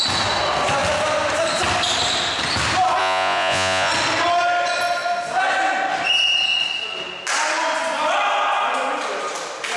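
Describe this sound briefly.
A basketball game on a wooden gym floor: the ball bouncing and thudding repeatedly, mixed with players' voices calling out across the hall.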